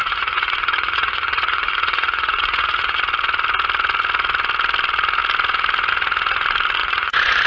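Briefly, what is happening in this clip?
Small 7 hp Predator single-cylinder engine running under way on a homemade ride-on machine, its pitch rising and falling with the throttle, mixed with rushing wind on the microphone. The sound changes abruptly several times.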